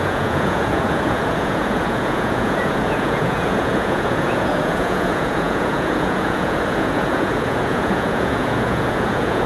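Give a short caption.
Shallow river water rushing over a low ledge, a steady splashing whitewater rush with no letup.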